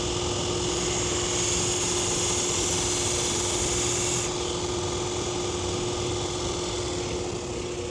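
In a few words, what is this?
belt grinder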